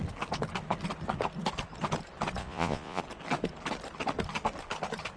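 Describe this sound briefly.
Horses walking on a gravel path: a steady, even clip-clop of hoofbeats crunching on the grit.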